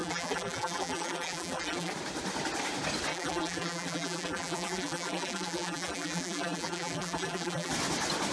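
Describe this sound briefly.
Narrow-gauge passenger train running on the rails, heard from the open side of a moving car: a steady rush of wheel and track noise with fast clicking.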